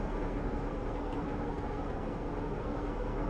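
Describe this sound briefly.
Class 47 diesel-electric locomotives with their Sulzer twelve-cylinder engines running, hauling a passenger train past.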